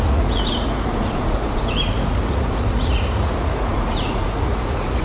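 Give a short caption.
A creek running steadily.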